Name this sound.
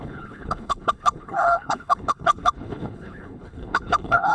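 goose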